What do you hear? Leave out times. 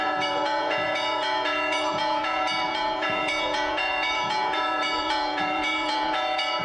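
Church bells in a bell tower ringing a fast, continuous peal of repeated strikes, their tones ringing on and overlapping: festive ringing for a religious procession.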